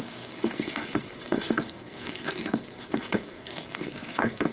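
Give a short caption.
Wooden spoon stirring and working a stiff bread dough in a ceramic bowl: irregular soft taps and scrapes.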